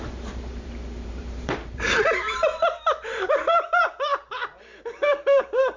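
A single sharp smack about one and a half seconds in, then loud laughing in quick repeated bursts.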